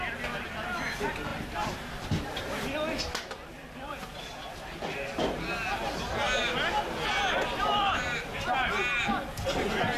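Indistinct voices of players and spectators calling and shouting around an Australian rules football ground, louder and higher-pitched in the second half. There are two sharp knocks a second apart, early in the clip.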